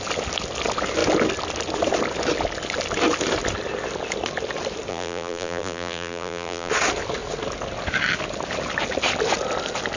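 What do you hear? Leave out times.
Thick fish curry bubbling in a clay pot over a wood fire: a dense, steady crackle of many small pops.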